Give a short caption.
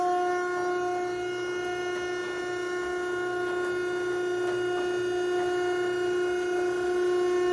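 The hydraulic power unit of an SP Industries VB-60 vertical cardboard baler running, a steady droning whine with a few even overtones that swells and eases slightly but holds its pitch.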